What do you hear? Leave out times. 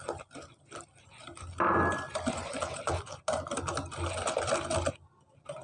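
Hand wire whisk beating egg into creamed butter and sugar in a glass bowl: quick, irregular clicking and scraping of the wires against the glass.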